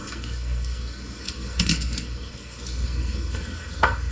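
Knife cutting through a white bullhead catfish on a plastic cutting board: a few short scraping clicks, about two seconds in and again near the end, over a steady low hum.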